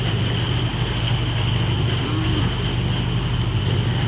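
Outboard motor of a following boat running steadily, a low even drone.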